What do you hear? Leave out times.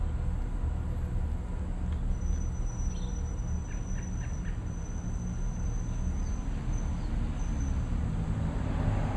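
Steady low outdoor rumble with faint insect chirping.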